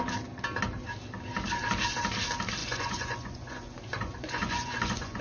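Spatula stirring and scraping cumin and carom (ajwain) seeds around a pot of hot oil while the seeds sizzle and crackle: the tempering (tadka) stage.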